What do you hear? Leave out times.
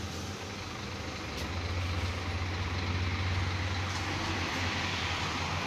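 Bus diesel engine running with a steady low hum and road noise.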